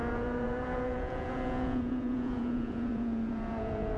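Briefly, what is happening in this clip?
Kawasaki Z800 inline-four engine and exhaust heard from the rider's seat, revving up and easing off through the gears.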